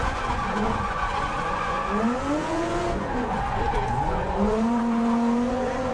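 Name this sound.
car engine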